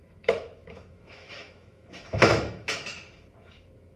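A few sharp knocks and a rattling clunk from the locked doorknob assembly on its wooden block being handled, the loudest about two and a half seconds in; no drill is running.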